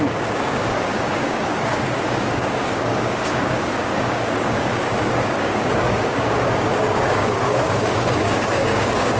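Steady rushing of churned water with a faint low engine hum underneath, from small motor boats running slowly while they hold position in a lock.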